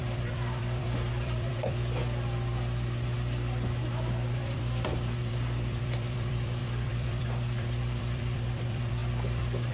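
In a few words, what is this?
kitchen utensils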